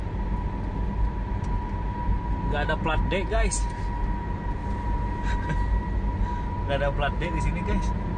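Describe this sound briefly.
Steady road and engine rumble heard inside a car cabin at highway speed on a concrete toll road.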